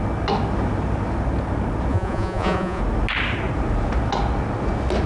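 Snooker cue and balls clicking: five sharp clicks of cue tip on cue ball and ball knocking against ball, spread unevenly, the loudest two near the middle, over a low steady background hum.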